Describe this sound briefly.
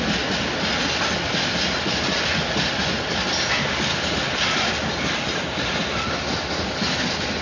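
Freight train wagons rolling past close by, loud and steady, their steel wheels clattering over the rail joints in a running clickety-clack.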